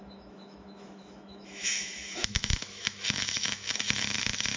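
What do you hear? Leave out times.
MIG welder laying two short welds on steel.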